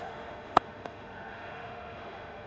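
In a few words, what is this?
cricket bat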